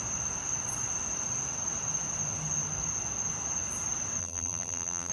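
Crickets trilling steadily in one high-pitched note, over faint background hiss.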